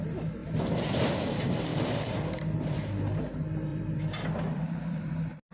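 JCB backhoe loader's diesel engine running steadily, with a louder noisy clatter from about a half to two and a half seconds in as its bucket tips dismantled sawmill parts into a tractor trolley. The sound cuts out briefly near the end.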